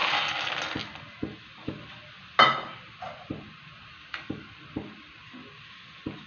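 Makhana (fox nuts) poured into a steel kadhai with a little oil, making a rattling hiss that fades over about a second and a half. After that comes a faint sizzle with scattered clicks and pops, one louder about two and a half seconds in, as the makhana begin to roast.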